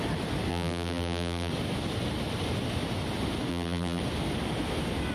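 Steady, loud rushing of a fast-flowing mountain river.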